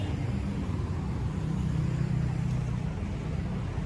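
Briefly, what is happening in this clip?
Road traffic running steadily.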